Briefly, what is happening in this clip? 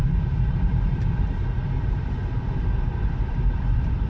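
Steady low rumble of tyre and road noise heard inside a Tesla's cabin as the electric car rolls along at low speed, with no engine sound.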